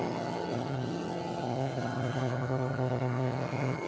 Le Village, Brénaz, France - 2019-05-25 raga de la nuit
raga de la nuit, avec mohan shyam
25 May, 22:15